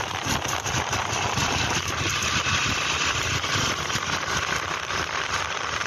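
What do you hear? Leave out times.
Wind rushing over the microphone on a moving motorbike, with the bike's engine and road noise running underneath; the level rises and falls as the wind buffets.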